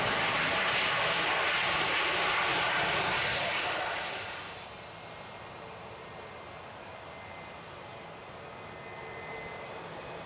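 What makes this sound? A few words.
airplane engine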